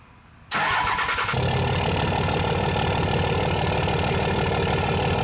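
Straight-piped Cummins turbo-diesel engine starting suddenly about half a second in, with a short rough stretch as it catches, then settling into a loud, steady, evenly pulsing idle through the open exhaust.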